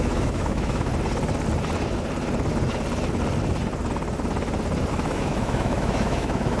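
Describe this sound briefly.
Sikorsky MH-60T Jayhawk helicopter hovering close overhead, its rotor and twin turboshaft engines running loud and steady.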